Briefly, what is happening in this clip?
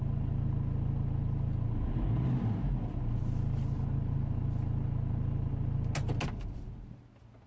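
Mercedes E250's 2.2-litre four-cylinder diesel idling, heard from inside the cabin.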